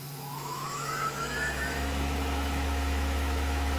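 CNC milling machine spindle spinning up: a whine rising in pitch over the first two seconds, then settling into a steady running hum.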